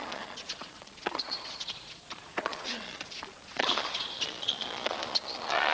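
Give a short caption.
Tennis rally on a hard court.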